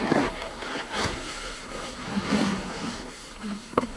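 Soft rustling and handling noises as a parachute and shock cord are packed into a fiberglass rocket body tube, with a sharp click just before the end.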